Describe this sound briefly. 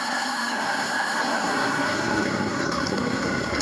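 Bench pillar drill running, its twist bit boring through steel box section held in a machine vice.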